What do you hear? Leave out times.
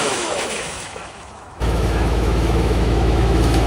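Motor vehicles driving through deep floodwater at a ford.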